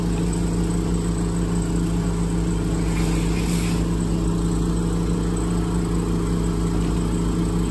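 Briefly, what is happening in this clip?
Cat mini excavator's diesel engine running steadily at a constant pitch.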